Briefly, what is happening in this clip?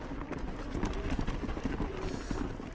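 Mountain bike riding over a dirt trail: steady tyre noise and rattling of the bike over bumps.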